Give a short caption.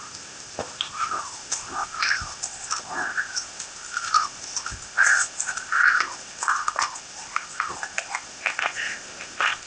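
A person chewing and biting macarons close to a clip-on lapel microphone: a run of small crisp crunches and wet mouth clicks.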